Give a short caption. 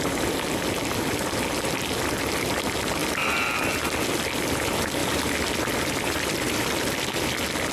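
Steady rain-like hiss of noise.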